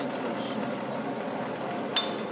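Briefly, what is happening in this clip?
A home-built rig turning a concrete pipe runs with a steady mechanical noise.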